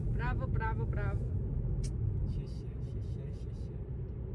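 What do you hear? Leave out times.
Steady road and engine rumble inside a moving car's cabin.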